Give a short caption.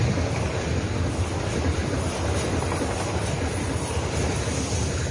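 ITX-Saemaeul electric multiple-unit train passing close by.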